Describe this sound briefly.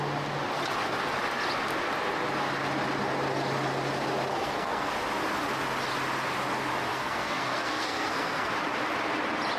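City street traffic: vehicle engines running and passing over a continuous road noise.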